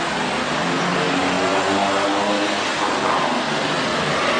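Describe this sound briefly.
Steady road traffic noise: cars driving through a city intersection with their engines running.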